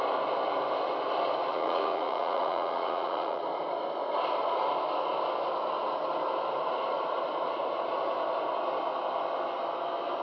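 Gauge 0 model of a DB V100 diesel locomotive running along the track. It gives a steady rushing, scraping running noise that slowly fades as the locomotive moves away.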